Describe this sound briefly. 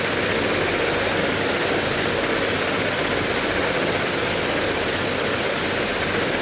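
Steady, even rushing noise with no pitch or rhythm, like a constant background hiss.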